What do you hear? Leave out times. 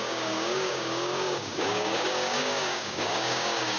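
Rock bouncer's engine revving hard and unevenly as it climbs, its pitch rising and falling over and over as the throttle is worked. Several sharp knocks break in along the way.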